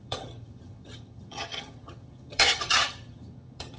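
A spoon scraping condensed cream of chicken soup out of a tin can into a glass bowl, heard as a few short metallic scrapes and clicks, the loudest about three seconds in, along with a knife cutting cooked chicken on a wooden board.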